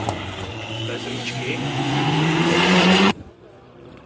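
Mitsubishi Lancer Evolution rally car's turbocharged four-cylinder engine accelerating hard in one long pull, its pitch rising steadily as it gets louder, with a few sharp pops at the start. The sound cuts off suddenly about three seconds in.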